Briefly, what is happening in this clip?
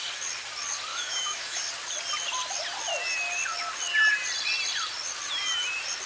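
Many birds chirping and calling over one another in a natural chorus, short rising and falling notes in quick succession, over a fast, even high-pitched pulsing.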